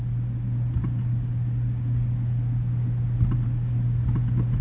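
Steady low electrical hum with faint rumble, and a single sharp mouse click near the end.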